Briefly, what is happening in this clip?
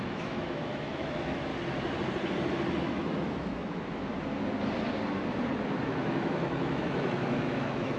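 Loud, steady rumble of a passing vehicle.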